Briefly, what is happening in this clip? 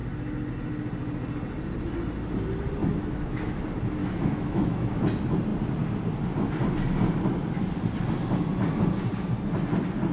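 Paris Métro MF77 steel-wheeled train moving alongside the platform: traction motor whine gliding up and down in pitch over wheel and rail noise.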